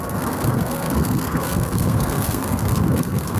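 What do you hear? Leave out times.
Wind in a snowstorm buffeting the microphone.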